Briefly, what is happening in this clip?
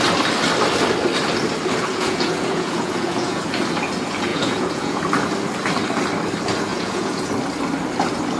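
Blue-dyed water being poured from a plastic container through a funnel into a plastic bottle: a steady gush of liquid that gradually gets quieter.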